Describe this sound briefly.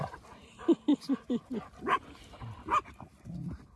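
Several dogs play-fighting, a German Shepherd with a black puppy and small terrier-type dogs, giving scattered barks and yaps.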